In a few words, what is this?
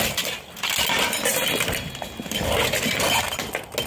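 plate armor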